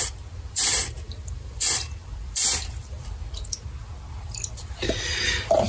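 Water poured in short splashes from a plastic bottle onto a hot, freshly brazed copper tube to cool it: four brief hissing splashes about a second apart in the first three seconds, then quieter.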